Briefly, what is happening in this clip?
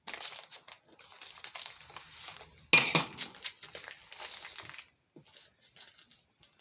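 Plastic piping bag crinkling and rustling in the hands as it is squeezed and handled.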